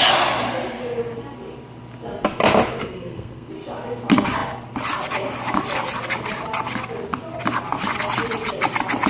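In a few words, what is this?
spoon stirring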